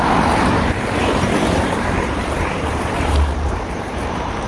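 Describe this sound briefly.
City street traffic: a steady rumble and hiss of passing vehicles.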